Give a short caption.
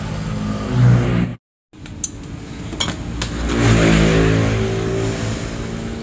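A motor vehicle engine running.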